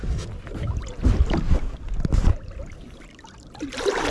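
A flathead catfish splashing and thrashing at the water's surface as it is lowered in on a lip gripper and released, starting near the end. A few dull knocks come before it.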